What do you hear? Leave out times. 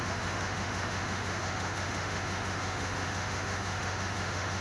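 Mercedes-Benz 3535 AK tipper truck's diesel engine idling steadily, a constant low hum.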